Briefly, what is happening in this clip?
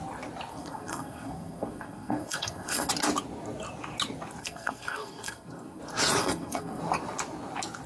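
Close-miked mouth sounds of a person eating fish curry by hand: chewing and biting in irregular sharp clicks.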